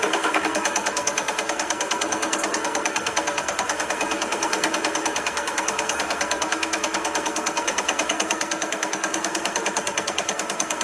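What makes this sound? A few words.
milling machine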